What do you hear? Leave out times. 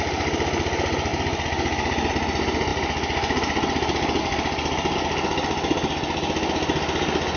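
Small petrol engine of a long-tail river boat, driving its propeller on a long shaft, running steadily at cruising speed with an even, rapid firing beat.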